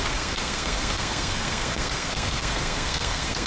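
Computer keyboard typing: a single sharp click about two seconds in, then scattered keystrokes over a steady hiss.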